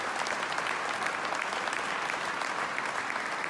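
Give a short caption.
Audience applauding.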